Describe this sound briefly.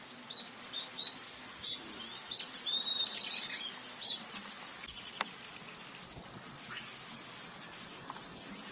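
Bananaquit singing.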